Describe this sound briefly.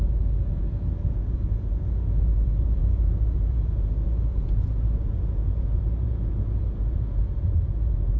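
Inside a moving car: a steady low rumble of tyre and engine noise.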